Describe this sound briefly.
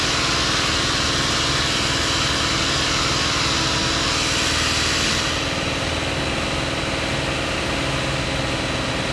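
Air-powered orbital sander running steadily, sanding body filler on a bus's corner panel, with a dust-extraction vacuum humming along.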